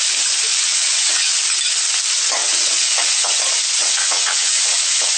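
Hot oil sizzling steadily in a wok as chana dal, mustard seeds and urad dal fry for a tempering, with a spatula stirring and scraping the pan and scattered small crackles throughout.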